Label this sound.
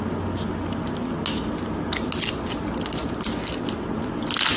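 tape roll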